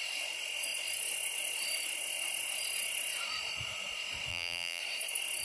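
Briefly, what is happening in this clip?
Evening insect chorus.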